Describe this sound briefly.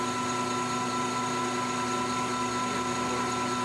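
Metal lathe running at constant speed while a carbide insert tool turns a taper point on a thin stainless steel rod: a steady machine whine with several fixed tones that holds even throughout.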